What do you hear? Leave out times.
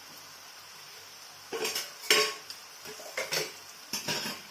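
Ghee sizzling steadily around a lump of date-barfi dough in a nonstick frying pan, broken by several short bursts of utensils clattering against cookware.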